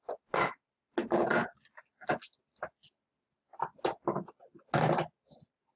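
Galileoscope telescope kit parts, some in plastic bags, being lifted out of a cardboard box and set down on a table: irregular knocks, clatter and crinkling, in a few separate handlings.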